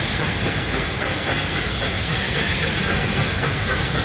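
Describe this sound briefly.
NSW 59-class 2-8-2 steam locomotive 5917 approaching with a train: steady steam hiss with a faint regular beat, growing louder as it nears.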